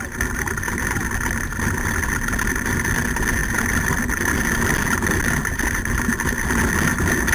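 Dog-cart (training kart) wheels rolling over a rough dirt trail under a malamute team: a steady rumble with constant fine rattling.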